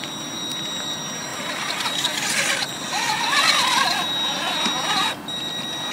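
Traxxas Summit electric RC rock crawler's motor and drivetrain whining as it creeps down over rocks, the pitch wavering with the throttle and loudest around the middle, over a steady hiss of rain and river water.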